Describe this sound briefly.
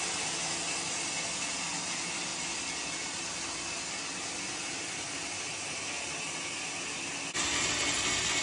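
Homemade circular sawmill running.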